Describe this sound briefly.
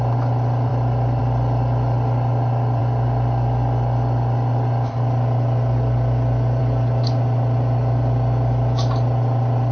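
Vacuum pump of a countertop seam setter running with a steady hum, holding the suction cups down on the quartz slabs, with a few light clicks from handling the tools.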